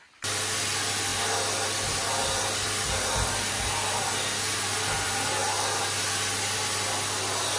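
Vacuum cleaner running, its hose nozzle run over a dog's coat: a steady rush of air over a low steady hum, starting abruptly under half a second in.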